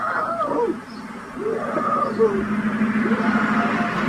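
A person's wordless cries, short and rising and falling in pitch. A steady low hum comes in about one and a half seconds in.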